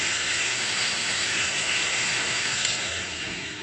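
Deerma DX700 handheld vacuum cleaner's motor running with a steady airy whirr, then switched off about three seconds in, its whine falling in pitch as it spins down.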